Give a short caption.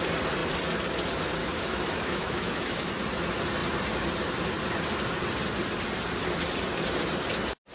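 Heavy rain pouring down in a steady, even hiss.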